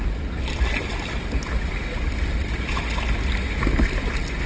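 Kayak paddle dipping into calm, shallow river water with faint splashes and drips, over a low rumble of wind on the microphone.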